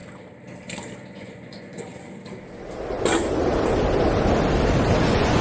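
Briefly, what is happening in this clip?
A ladle knocking and scraping against a large metal pot, a few separate clinks.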